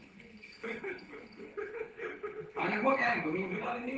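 People talking, with a louder burst of voices and laughter near the end.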